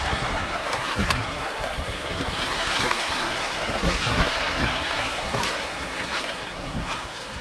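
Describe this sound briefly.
Small surf waves washing up on a sand and gravel beach, with wind buffeting the microphone in low gusts.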